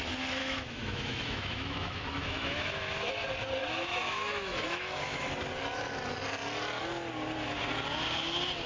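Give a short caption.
Several speedway saloon race cars running hard on a dirt oval. Their engine notes overlap and rise and fall as the cars accelerate and ease off through the bends, a continuous loud racket.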